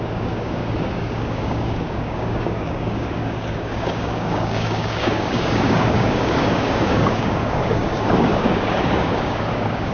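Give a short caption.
Surf breaking and water washing around a kayak being paddled in through the shore break, with wind on the microphone.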